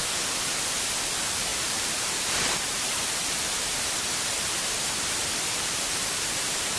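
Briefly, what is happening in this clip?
Loud, steady static hiss like white noise.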